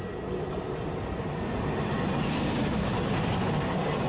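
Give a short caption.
Train running along rails.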